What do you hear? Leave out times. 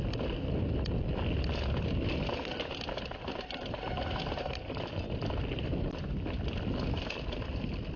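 Mountain bike rolling fast down a dirt trail: tyres running over dirt, with the bike's chain and parts rattling and clicking over bumps. A constant low rumble of wind buffets the camera microphone.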